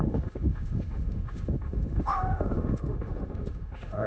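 A person running on pavement: quick, repeated footfalls and handling knocks picked up close by a handheld phone's built-in microphone. A brief pitched call cuts in a little past the middle.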